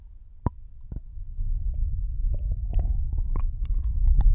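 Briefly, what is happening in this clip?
Ear licking on a binaural microphone's right ear: wet, clicky licks and smacks over a steady low rumble of contact with the mic ear.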